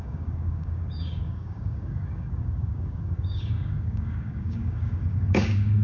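A low engine rumble that grows louder over the last couple of seconds. Two short high chirps come about one and three and a half seconds in, and a sharp click about five and a half seconds in.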